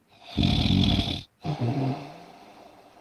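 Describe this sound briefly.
Steady snoring.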